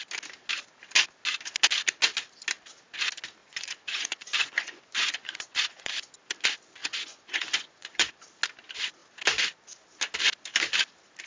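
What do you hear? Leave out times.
Lego Technic plastic parts clicking and clacking as beams are handled and fitted onto a tread-link track.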